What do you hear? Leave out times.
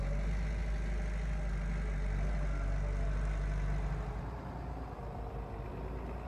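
Heavy construction machinery's diesel engine running steadily with a deep rumble.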